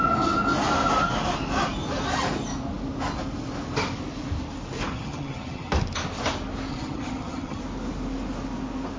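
A city tram running on its rails. The wheels squeal briefly in a high tone near the start, then it rolls on with a few sharp knocks and a steady low hum.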